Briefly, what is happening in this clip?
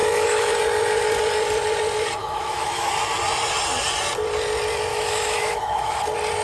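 Electric drive motors and gearboxes of two Huina RC dump trucks (1573 and 1582) whining under load as they push against each other nose to nose, with a scratchy scrubbing of tyres on gravelly dirt.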